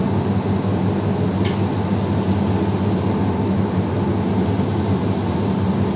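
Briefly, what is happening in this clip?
Steady low mechanical hum and hiss of room machinery, like an air conditioner or fan.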